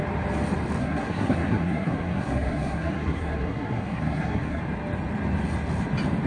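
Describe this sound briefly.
Open-top freight gondola wagons of a long mixed freight train rolling past as the train gathers speed: a steady rumble of steel wheels on rail, with a few sharp knocks.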